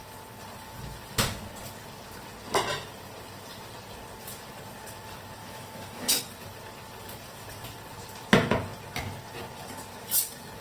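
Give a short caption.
Kitchen clatter at a stove: a dozen or so separate metal knocks and clinks of pots, lids and utensils, including a tin can set down on the glass hob.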